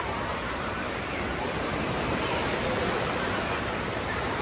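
Water park ambience: a steady rush of falling and splashing water, with faint voices here and there.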